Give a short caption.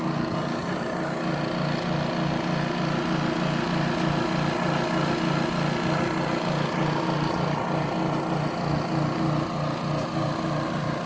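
DIABLO refrigerant recovery machine running, its compressor pumping refrigerant out of an air-conditioning system into a recovery cylinder. It makes a steady motor hum with fast, even pulsing.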